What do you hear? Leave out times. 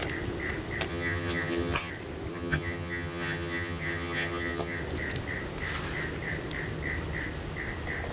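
Wagyu steaks hitting a hot cast-iron griddle over wood coals.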